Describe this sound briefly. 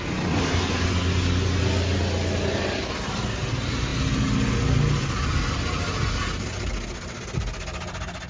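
PDQ ProTouch Tandem soft-touch car wash at work, heard from inside the car: brushes spinning and scrubbing against the glass and body with water spraying, over a low machine hum.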